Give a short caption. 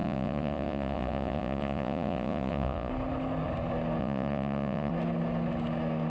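Kawasaki ZX-10R's inline-four engine running hard on track. Its note climbs and drops with throttle and gear changes over a steady rush of wind noise.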